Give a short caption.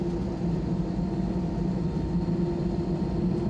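Cabin noise of an Airbus A320-216 on the ground, heard from a seat over the wing: its CFM56 jet engines run at low taxi thrust.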